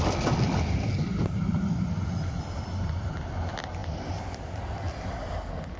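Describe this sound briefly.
A tram passing close by, its wheels running on the rails along with its motors.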